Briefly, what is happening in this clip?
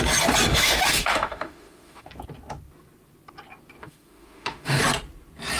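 Hacksaw cutting through a steel bar clamped in a bench vise, in a run of quick, even back-and-forth strokes.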